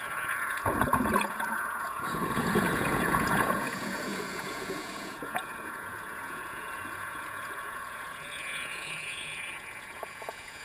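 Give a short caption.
Scuba diver's regulator exhaust bubbles gurgling underwater, heard from close by through the camera housing.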